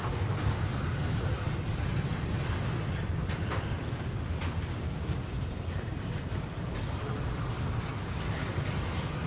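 Double-stack intermodal freight train's well cars rolling past: a steady low rumble of steel wheels on rail, with a few sharp clicks near the middle.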